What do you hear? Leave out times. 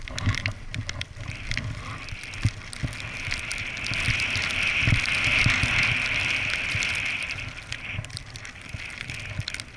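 Snowboard sliding through deep powder snow.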